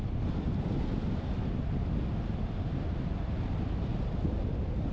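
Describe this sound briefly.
Steady low rumble of a moving car: road and wind noise, even throughout.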